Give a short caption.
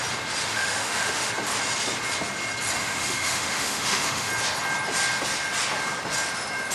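Double-stack intermodal freight cars rolling past on the rail: a steady rumble of wheels with scattered clicks over joints. A thin, high wheel squeal comes and goes.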